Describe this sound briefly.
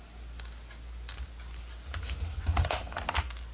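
Small metal eyelets and their backings clicking and clattering as they are picked out by hand, several sharp separate clicks.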